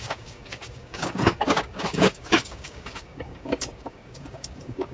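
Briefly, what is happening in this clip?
Hand screwdriver backing small screws out of a sheet-metal inverter cover, with many irregular clicks, taps and light rattles of the tool, the loose screws and the metal case being handled.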